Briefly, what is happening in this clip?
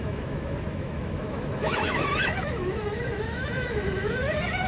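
Electric motor and gearbox whine of a Traxxas TRX-4 RC crawler, rising and falling in pitch with the throttle as it climbs rock, over a steady low rumble.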